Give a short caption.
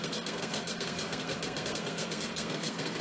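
Vespa scooter's two-stroke engine, fitted with a Quattrini M200 cylinder kit, running steadily while the scooter stands still, with a rapid, even beat of firing pulses.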